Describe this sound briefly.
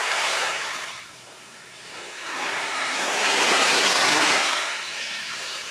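Waves washing onto the shore.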